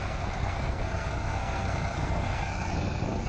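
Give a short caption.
Sonalika tractor's diesel engine running steadily under load as it drags a rotary tiller through flooded paddy mud, with the tiller churning the mud and water.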